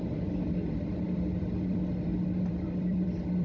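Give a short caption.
Steady cabin drone of a Boeing 737-800 with its CFM56 jet engines running: a loud, even rumble with a low hum that swells and fades.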